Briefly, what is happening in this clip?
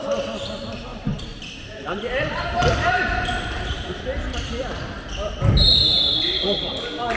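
A handball game in a reverberant sports hall: a ball bounces on the wooden floor and players and coaches shout indistinctly.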